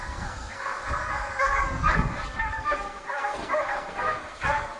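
A pack of deer hounds baying, several dogs calling over one another in a steady chorus, with a few low thumps on the microphone.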